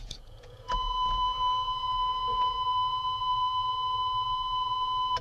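An older vehicle's interior warning buzzer sounds one continuous steady tone for about four and a half seconds. It starts about half a second in and cuts off suddenly near the end.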